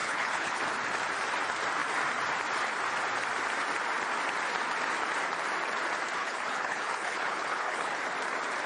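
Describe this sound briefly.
A large audience applauding.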